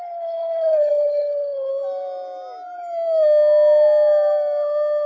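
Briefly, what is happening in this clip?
A chorus of canines howling.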